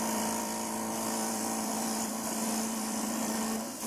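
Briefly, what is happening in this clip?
CNC wood lathe running.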